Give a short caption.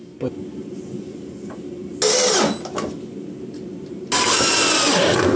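Claw hammer striking a galvanised steel joist hanger, knocking its hooks into a pine joist.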